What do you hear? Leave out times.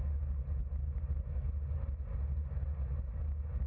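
Wind rushing over the microphone of a camera mounted on a road bike riding at about 40 km/h: a steady, loud, low rumble.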